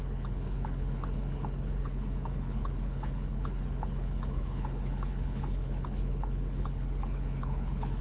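Audi A8's hazard-light indicator ticking at a steady rate of a little over two clicks a second, over a steady low hum in the cabin.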